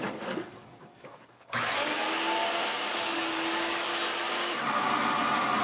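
Compound miter saw running and cutting through crown molding laid flat on the saw. It starts suddenly about one and a half seconds in and runs steadily until near the end. A few faint knocks come before it as the saw's angles are reset.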